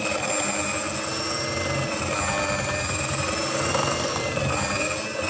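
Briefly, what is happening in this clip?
Electric hand mixer running steadily, its beaters whipping white icing cream into frosting in a bowl.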